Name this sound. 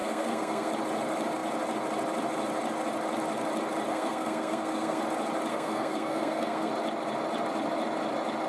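milling machine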